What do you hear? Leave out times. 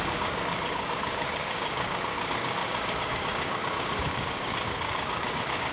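Diesel engine of a red FAW truck running at low speed as it creeps forward to a stop.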